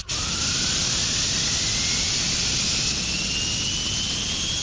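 Small turbine spooling up: a rushing jet-like noise with a thin whine that rises steadily in pitch, after a momentary break near the start.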